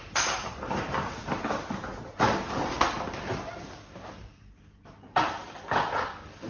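A fabric carry bag rustling while a foldable camping table's leg poles and rolled slatted top are pulled out and set down on a wooden floor, with a handful of separate knocks and clatters.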